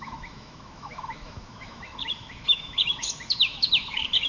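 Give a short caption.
Cucak cungkok singing.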